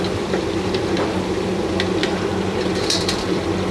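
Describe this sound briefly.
Battered Hainanese pork chop pieces deep-frying in hot oil in a wok, bubbling over the steady roar of the gas wok burner.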